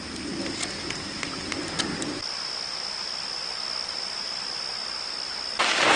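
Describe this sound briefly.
A knife whittling a wooden tent stake beside a campfire: a run of sharp ticks and crackles over a steady high insect trill. Later there are two loud bursts of rustling.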